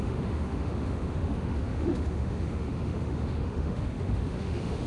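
Steady low rumble of wind buffeting the microphone outdoors.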